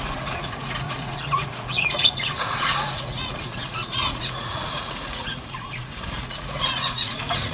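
A flock of budgerigars chattering in short, quick chirps and warbles, with wings fluttering now and then.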